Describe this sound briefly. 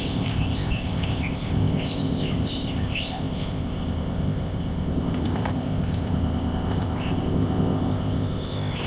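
Birds chirping in short scattered calls over a steady low hum of background noise.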